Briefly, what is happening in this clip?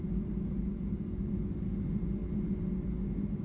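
Cabin noise of a Boeing 757-200 taxiing, heard from a window seat aft of the wing: a steady low drone from the jet engines at taxi power, unchanging throughout.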